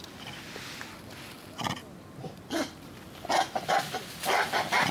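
Japanese macaques calling in short bursts, with a quick run of louder calls over the last two seconds.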